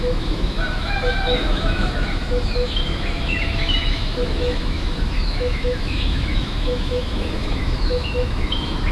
Bird calls, Morning in the mountains, Chicken sounds
Nantou County, Taiwan